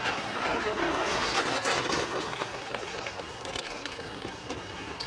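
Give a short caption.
Jeep Wrangler Rubicon creeping down a steep dirt slope.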